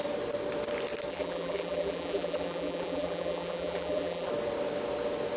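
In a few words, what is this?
handling clicks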